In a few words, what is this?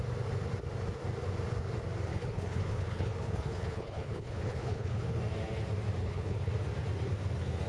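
motorcycle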